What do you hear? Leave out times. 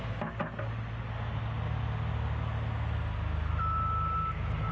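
Caterpillar 950H wheel loader's diesel engine running under load as it moves a bucket of sand, its pitch rising and falling as it works.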